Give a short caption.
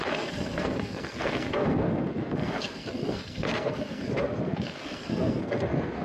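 Mountain bike riding fast down a dirt trail: wind buffeting the microphone over the rumble of knobbly tyres on dirt, with small knocks and rattles from the bike over bumps.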